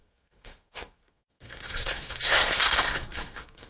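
Foil wrapper of a trading-card pack torn open and crinkled: about two seconds of rustling, crackling tearing, after a couple of faint clicks.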